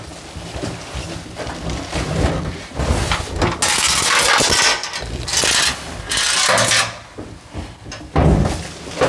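A loose part, which the owner suspects is a screw dropped in during assembly, sliding and rattling inside a GE Profile built-in microwave's casing as the unit is tipped back and forth. It comes in several bursts of clatter, the longest about three and a half to four and a half seconds in, with the scuffs of the microwave being handled.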